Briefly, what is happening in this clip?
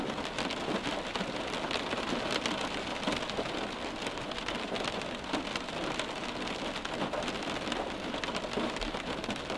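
Steady rain falling, with many small drop ticks.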